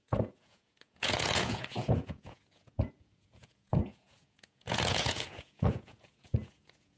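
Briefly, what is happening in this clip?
A deck of oracle cards being shuffled by hand: scattered sharp taps and clicks.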